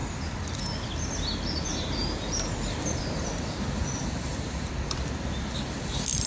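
Small birds chirping and singing in short phrases over a steady low rumble of wind on the microphone, with a brief high rustle near the end.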